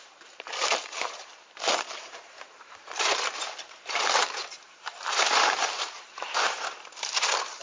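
Aluminium foil and charred leaf wrapping crinkling and crackling in irregular handfuls, as the wrapping is pulled back from a whole fish that has been smoked over a fire.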